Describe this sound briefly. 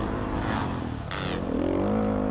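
Motocross bike engine revving hard and backing off over and over.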